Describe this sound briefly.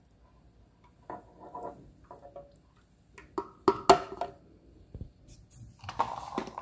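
Kitchen prep sounds: scattered knocks and clinks of cups and jug.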